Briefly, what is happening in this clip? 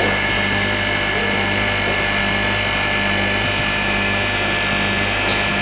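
JiuTu OCA laminating machine running its lamination and bubble-removal cycle: a steady motor hum with a light, even pulsing.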